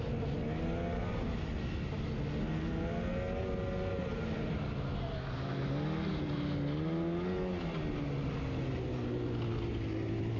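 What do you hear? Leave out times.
Yamaha Phazer snowmobile's two-stroke twin engine running on the trail, its pitch climbing and dropping again and again as the throttle is opened and eased off.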